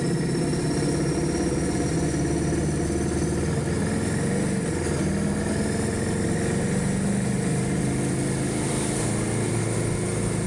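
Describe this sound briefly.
Motorcycle engine running while riding, its pitch drifting slowly up and down with speed.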